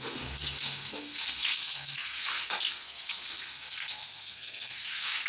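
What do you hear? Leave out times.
Running water splashing in an irregular way as exfoliating gel is rinsed off the face with the hands.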